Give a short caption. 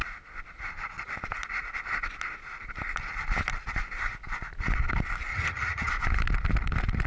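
A collar-mounted GoPro jostling on a running Labrador.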